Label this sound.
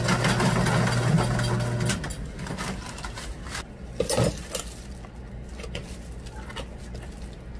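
machine motor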